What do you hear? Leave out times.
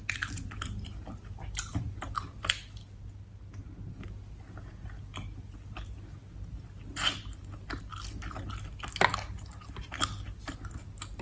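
Chewing and biting of chicken wings, with scattered sharp crunches and clicks throughout.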